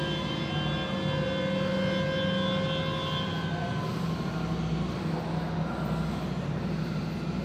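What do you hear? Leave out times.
Steady low mechanical rumble, like a running engine or machinery.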